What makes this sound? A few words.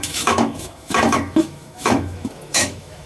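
spoon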